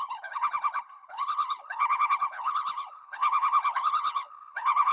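Bird-like warbling calls in a quick series of short phrases, each a fast wavering trill, over a steady high tone.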